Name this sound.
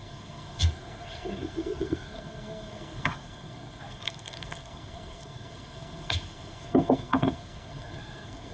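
bowl, hen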